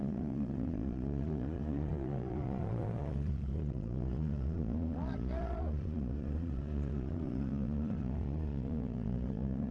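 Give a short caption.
Can-Am Renegade ATV's V-twin engine running loud and hard under load, working up a muddy hill climb.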